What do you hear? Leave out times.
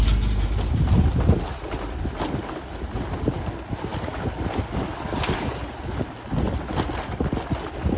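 Wind buffeting the microphone on the back seat of a moving motorbike, over the low running of the bike and jolts of its tyres on cobblestones.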